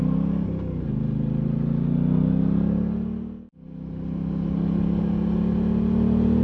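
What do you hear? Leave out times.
Aprilia Tuono 660's parallel-twin engine heard from on board.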